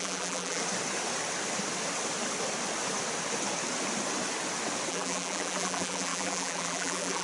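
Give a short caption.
Shallow rocky stream running over stones: a steady, unbroken rush of water.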